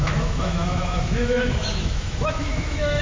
Tusimpe All Souls, Binga, Zimbabwe - soldiers passing… again...
…soldiers passing by Tusimpe Mission in early morning…
6 November